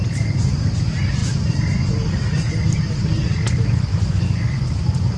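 Steady high-pitched insect chirring over a low, even rumble, with a few faint short chirps and light clicks scattered through.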